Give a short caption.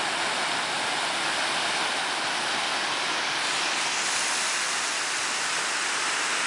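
Whitewater rapids of the Sioux River rushing steadily over rocks.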